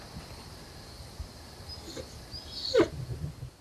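A dog gives a single short bark about three seconds in, the loudest sound here, after a fainter sound a little under a second earlier.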